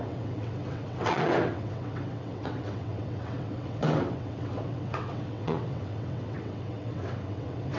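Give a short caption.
Steel plastering trowel knocking and scraping against the hawk and the wall as wet plaster mortar is loaded and spread.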